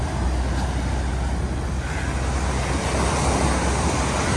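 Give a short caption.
Waves washing up the beach in slow swells, with a steady low wind rumble on the microphone.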